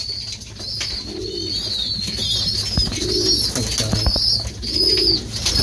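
Racing pigeons cooing in a loft: low coos about every two seconds, over a steady high chirping, with a few sharp knocks about halfway through and near the end.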